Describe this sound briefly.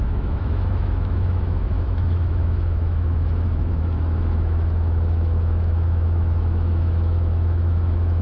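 A '79 Alfa Romeo Alfetta's engine heard from inside the cabin on the move.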